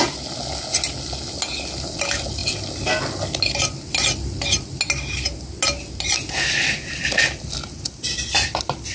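A spoon scraping and clinking against a bowl and a metal pot, as spice paste is scraped into a pot of boiling water and stirred in, with many sharp clicks over a steady bubbling of the boiling water.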